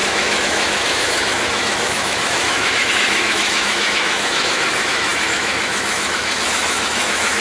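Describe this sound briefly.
Freight train of covered hopper cars rolling slowly past, a steady rumble of steel wheels on the rails.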